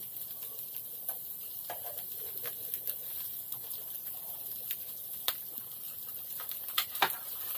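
Thick pork belly sizzling on a wire-mesh charcoal grill over flaring coals, with scattered crackles. A few louder, sharp clicks come about six and a half to seven and a half seconds in, as metal tongs turn the meat on the grate.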